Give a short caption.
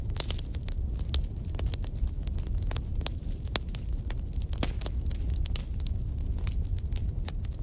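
Wood fire of burning sticks crackling, with frequent sharp pops and snaps over a steady low rumble.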